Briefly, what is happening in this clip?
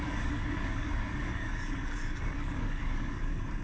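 Two-stroke motocross bike engine, a KTM SX 150, revving up and down hard as it is ridden around the track.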